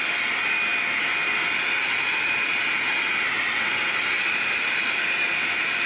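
Handheld hair dryer running steadily on high, a rush of air with a thin steady whine, drying wet watercolour paint on paper.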